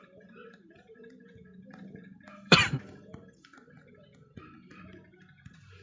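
A single sharp cough about two and a half seconds in, over faint background hum.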